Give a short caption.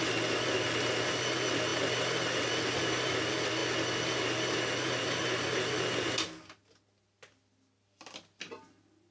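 Electric countertop blender grinding a load of cooked meat and vegetables into pâté.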